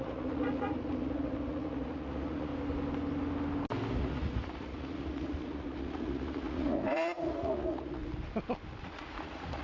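Sports cars pulling away slowly: a first-generation Acura NSX's engine running steadily for about four seconds, then a Nissan GT-R R35's twin-turbo V6 revving up and falling back once, about seven seconds in.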